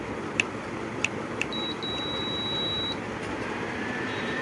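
Induction cooktop's control panel beeping as its buttons are pressed: a few short beeps, then one longer beep of about a second and a half, over a steady whirring from the cooker's cooling fan. A faint rising whine comes in near the end.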